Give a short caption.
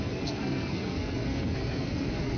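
Thunderstorm wind and rain: a steady, low rushing noise, with wind buffeting the microphone.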